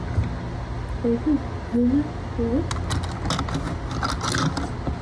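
Plastic clicks and knocks of toy TrackMaster train engines being handled and turned over, a handful of separate taps with the sharpest near the end. A few short, low voice-like sounds come between about a half and two and a half seconds in.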